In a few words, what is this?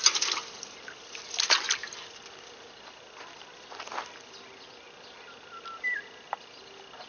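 fish splashing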